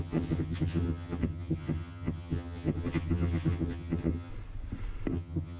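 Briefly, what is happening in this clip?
Mountain bike rolling over a dirt singletrack: a steady low rumble with many quick rattling clicks and knocks as the wheels go over bumps, roots and stones.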